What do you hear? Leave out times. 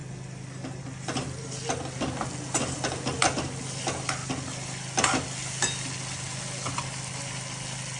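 A steel spoon stirring and scraping in a steel kadai of onion-tomato masala, with repeated sharp clinks against the pan over a faint sizzle from the still-hot oil.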